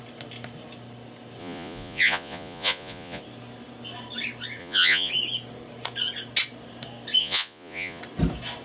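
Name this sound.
budgerigar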